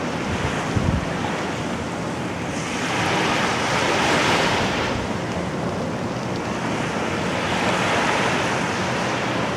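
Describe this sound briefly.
Steady wash of sea surf mixed with wind blowing across the microphone, swelling and easing in slow surges. A few short low thumps.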